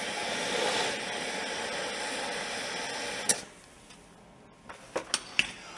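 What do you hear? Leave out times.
Impact wrench hammering on a rusted truck body mount bolt.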